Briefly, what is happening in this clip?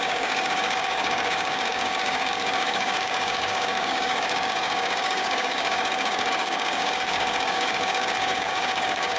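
Super 8 film projector running steadily: a constant mechanical whirr with a held hum from its motor and film mechanism.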